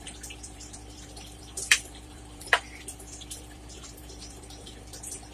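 Eating sounds: small wet mouth clicks and smacks while chewing, with two louder clicks about one and a half and two and a half seconds in, over a steady low hum.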